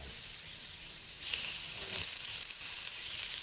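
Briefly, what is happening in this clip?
A steady sizzling hiss like food frying in hot fat.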